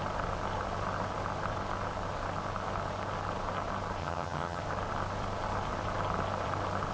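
Steady hiss and low hum of an old 1940 optical film soundtrack, with no narration and no distinct event.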